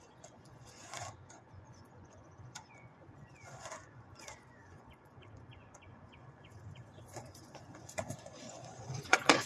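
Skateboard wheels rolling on concrete, getting louder as the board comes closer, then sharp clacks of the board near the end. Faint short chirps and light clicks earlier on.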